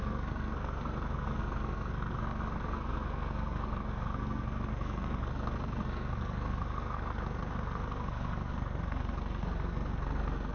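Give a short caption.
Truck engine running steadily, heard from inside its tarpaulin-covered cargo bed as a low drone.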